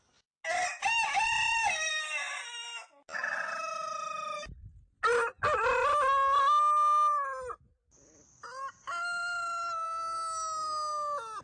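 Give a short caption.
Roosters crowing, one after another: about a dozen cock-a-doodle-doo crows from different birds.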